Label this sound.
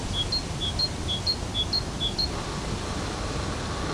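bird, radio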